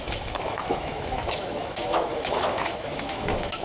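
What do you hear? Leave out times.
An airsoft skirmish.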